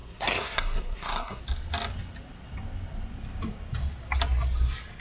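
Scattered, irregular light clicks and taps, with a few bursts of low rumble, the longest about four and a half seconds in.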